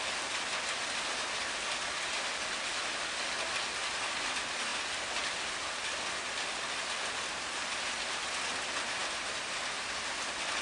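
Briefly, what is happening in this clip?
Steady rain drumming on a corrugated tin roof, with water running off the roof edge in streams: an even, unbroken hiss of drops that neither builds nor dies away.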